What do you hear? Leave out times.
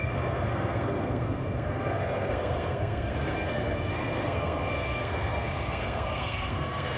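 Jet airliner engines: a steady rumble.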